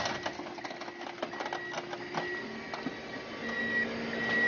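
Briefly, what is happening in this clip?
Heavy demolition machine's back-up alarm beeping over and over at one high pitch while its engine runs, the engine's pitch rising and falling as it works.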